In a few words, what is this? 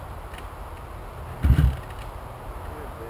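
dirt bike kickstart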